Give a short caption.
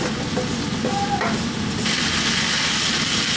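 Taco-seasoned ground meat sizzling in a nonstick frying pan as drained corn and black beans are tipped in from a metal colander and stirred with a wooden spatula.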